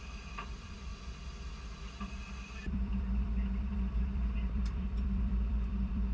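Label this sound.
boat engine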